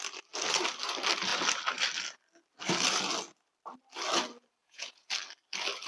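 Clear plastic bag crinkling and rustling in a series of bursts as beer cans are worked out of a tight foam can holder inside it, with one long stretch about half a second in and shorter ones toward the end.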